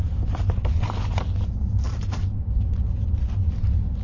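A paper instruction sheet and a thick, stiff printed cross-stitch canvas rustling and scraping as they are handled and turned over. There are several short rustles in the first second and a half and another cluster about two seconds in, over a steady low hum.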